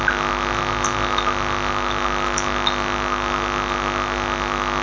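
Steady mains hum picked up by the recording microphone, with a few faint mouse clicks, the loudest shortly after the start.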